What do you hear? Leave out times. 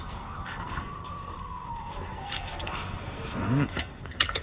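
Scattered metal clicks and clinks of a wrench turning the nuts and bolts on a butterfly valve assembly to loosen them, over a steady low hum.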